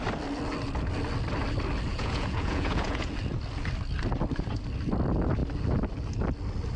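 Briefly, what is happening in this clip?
Wind buffeting the camera's microphone mixed with knobby mountain bike tyres rolling over a dirt singletrack, with knocks and rattles from the bike over bumps.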